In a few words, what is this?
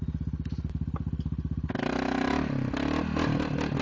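ATV engine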